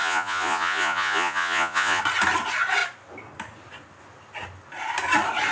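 A metal spoon stirring jelly liquid in a metal saucepan, with light clicks and scrapes against the pan. It stops for about two seconds midway, then starts again.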